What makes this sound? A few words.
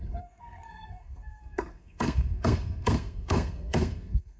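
rooster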